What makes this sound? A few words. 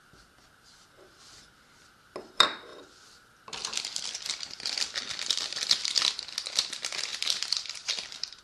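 plastic bag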